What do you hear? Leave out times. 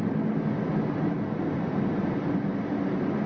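Steady engine and airflow noise inside an aircraft cockpit during the descent: a constant drone with a few low held tones in it.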